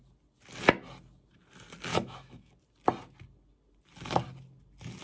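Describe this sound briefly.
Kitchen knife slicing a raw banana blossom thinly on a chopping board.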